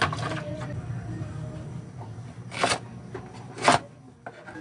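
Kitchen knife chopping okra on a cutting board: three separate knocks of the blade striking the board, at the start, near three seconds in and about a second later, over a steady low hum.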